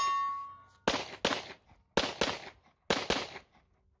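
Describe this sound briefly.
About ten pistol shots, mostly in quick pairs, at steel targets.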